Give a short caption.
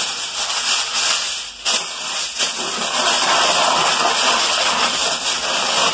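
Aluminium foil crinkling and rustling as a sheet is pulled off the roll and folded and pressed around a foil-wrapped rack of pork ribs.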